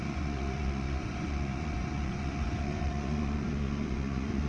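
Automatic car wash running, heard from inside the car: a steady rush of water spray on the windows and body, with a faint steady hum of machinery.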